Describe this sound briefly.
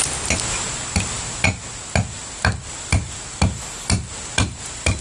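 Hatchet splitting a small piece of fatwood (resin-rich pine).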